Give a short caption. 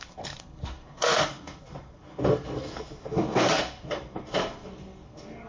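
Irregular clicks and knocks from handling a metal card tin and hard plastic card holders on a glass counter as the tin is opened and emptied.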